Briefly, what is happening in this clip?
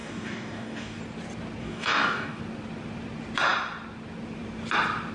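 Chef's knife coming down sharply on garlic cloves on a wooden cutting board.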